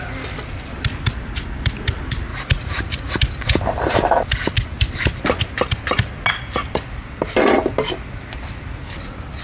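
Knife chopping vegetables on a wooden tree-stump block: a long run of quick, irregular taps.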